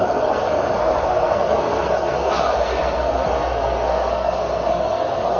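Radio-controlled scale wheel loader and tipper truck driving, giving a steady mechanical hum from their drives. A low rumble swells through the middle, with a brief higher rattle about two and a half seconds in.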